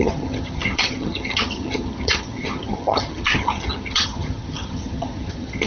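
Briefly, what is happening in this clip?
A man chewing food close to the microphone.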